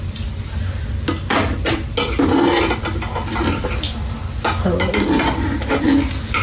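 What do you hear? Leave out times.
A cooking utensil clinking and scraping against a frying pan and a small cast-iron skillet.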